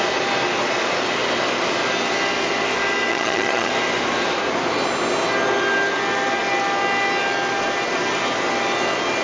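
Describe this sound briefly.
CAMaster CNC router spindle running a wide surfacing bit across wooden boards, planing them flat under a dust-collection shoe. A steady whine sits over a rushing hiss.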